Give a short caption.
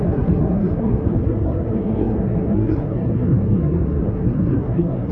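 A distant engine drones with a steady low hum that slowly fades away.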